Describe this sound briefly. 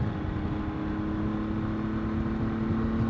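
Triumph Tiger 800 XCx motorcycle's three-cylinder engine running at a steady cruise, heard from the rider's position under wind rush and road rumble.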